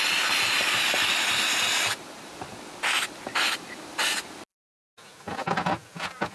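Aerosol spray-paint can spraying: one hiss of about two seconds, then two short bursts. After a break, a run of light clicks and knocks as small parts are handled on a workbench.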